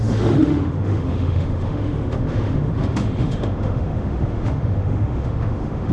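Busy kitchen background: a steady low hum with a few scattered sharp clicks and clatters of utensils.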